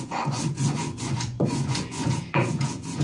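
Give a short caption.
Stone roller rubbed back and forth over dried red chillies on a flat silauto grinding stone: a rough, rhythmic scraping grind.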